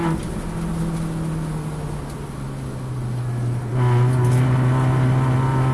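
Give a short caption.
Alfa Romeo Twin Spark four-cylinder race car engine heard on board under racing load. Its note climbs and drops back again and again with gear changes and lifts for corners, with several brief breaks.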